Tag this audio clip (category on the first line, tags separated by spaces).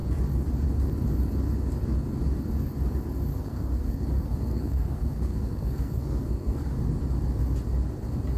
Sound effects > Natural elements and explosions
background thunder ambience overlay distant crickets rumble Phone-recording